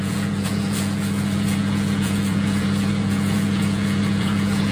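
A bathroom tap running steadily into a basin over a steady low hum, with a few faint rustles of a paper towel as hands are dried.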